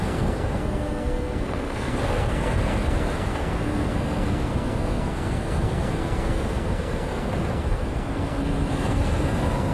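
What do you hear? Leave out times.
Sea surf washing up a shore of rounded pebbles, a steady rushing noise that swells a little now and again.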